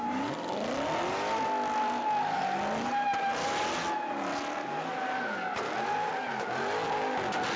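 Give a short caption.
Dodge Charger spinning donuts: the rear tires squeal in a steady, wavering high whine, while the engine is revved up and down underneath.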